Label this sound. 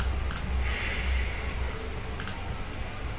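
clicks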